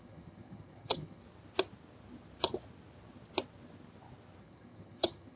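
Five separate sharp clicks of a computer mouse, irregularly spaced, against near silence.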